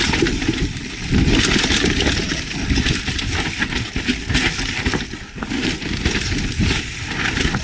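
Yeti SB150 full-suspension mountain bike descending a rocky trail: tyres rolling and crunching over rock under a steady low rumble, with frequent clicks and knocks as the bike rattles over ledges.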